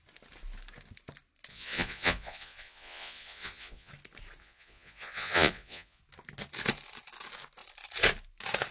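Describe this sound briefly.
Sheets of Velcro (hook-and-loop fabric) being peeled off a fabric-covered board, giving repeated crunchy ripping tears of uneven length. Quieter rustling and pressing come between the rips.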